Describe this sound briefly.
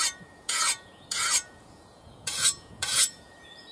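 Hand-held sharpening stone stroked along the steel edge of a Cold Steel Special Forces shovel to knock off a burr.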